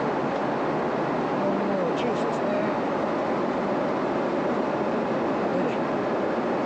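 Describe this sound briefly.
Steady cabin noise of a Boeing 777-300ER airliner in flight, an even rush that never lets up, with faint voices underneath. A few light rustles of menu pages being turned can be heard.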